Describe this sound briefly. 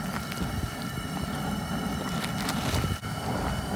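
A big pot of crawfish at a rolling boil over a lit burner: a steady low rumble of the flame and the bubbling water, with a few small scattered clicks.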